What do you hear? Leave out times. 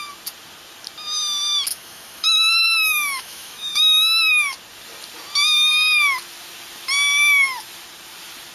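Young kittens crying.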